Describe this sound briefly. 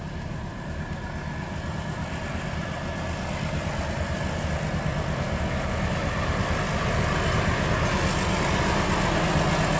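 Diesel locomotive engines running as passenger trains pass, with a steady low engine hum.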